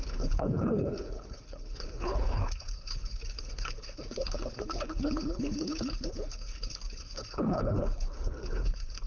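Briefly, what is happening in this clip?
Muffled underwater sound while a diver swims: water rushing and gurgling around the recorder, with a constant fine crackle and two stronger whooshes of moving water.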